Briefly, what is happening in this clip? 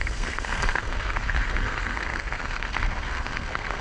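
Mountain bike tyres rolling and crackling over a dirt trail of loose, 'kitty litter' gravel, a continuous gritty crunch full of small ticks.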